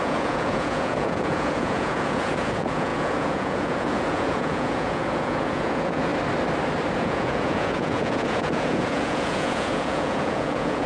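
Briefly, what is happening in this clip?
Wind buffeting the microphone on a ferry's open deck over the steady rush of the sea and the ship's wake.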